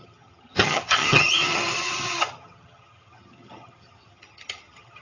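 Black and Decker GC1800 18-volt cordless drill/driver on its highest torque setting driving a 1½-inch black gypsum screw into wood. There is a brief blip, then about a second and a half of motor whine that cuts off abruptly, with the screw sunk deep into the wood.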